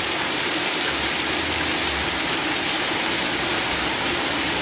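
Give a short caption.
Steady, even outdoor hiss under a stormy sky.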